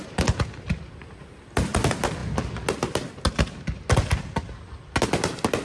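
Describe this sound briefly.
Fireworks display.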